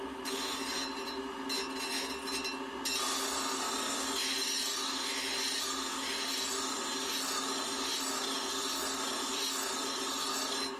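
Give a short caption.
Diamond grinding wheel running with a steady hum while a 55-degree thread-cutting lathe tool is ground against it, giving a rasping hiss of grinding.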